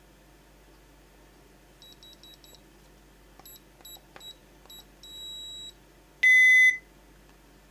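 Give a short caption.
Blaupunkt Q3200 alarm's wireless keypad beeping as its keys are pressed to arm the system: two quick runs of short high beeps.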